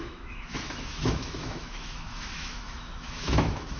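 Cardboard shipping box and its packing being handled: rustling as contents are shifted around inside, with three dull knocks, one right at the start, one about a second in and one near the end.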